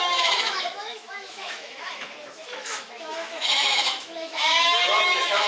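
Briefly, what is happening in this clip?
Sheep bleating.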